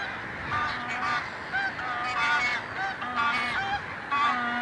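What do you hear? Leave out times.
A noisy waterbird chorus: many birds calling at once.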